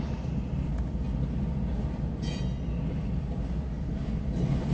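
Freight train's autorack cars rolling slowly past, a steady low rumble of wheels on rail, with a brief high squeal about two and a half seconds in.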